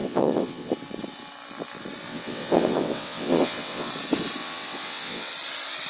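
A 700-size radio-controlled helicopter in flight. A steady high whine comes from its rotor and drivetrain and swells a little near the end, with irregular short bursts of lower noise over it.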